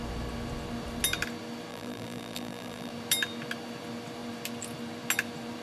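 Kitchen utensils clinking against a stainless steel mixing bowl and a plate: several sharp clinks, each with a short ring, about a second apart, over a steady low hum.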